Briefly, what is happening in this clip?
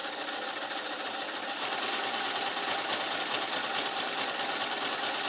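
Brother domestic electric sewing machine running steadily as it stitches fabric, with the rapid chatter of the needle.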